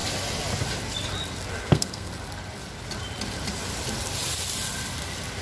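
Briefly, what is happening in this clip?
Dosa sizzling on a hot flat griddle, a steady hiss over the low rumble of street traffic.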